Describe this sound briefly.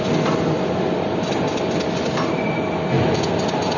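Paper window patching machine running steadily, its rollers and cutting cylinder feeding paper blanks and pasting film windows, giving a continuous mechanical clatter.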